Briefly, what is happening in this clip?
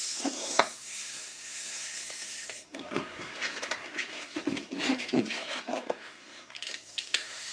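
A long pink twisty balloon blown up by mouth in long, hissing breaths.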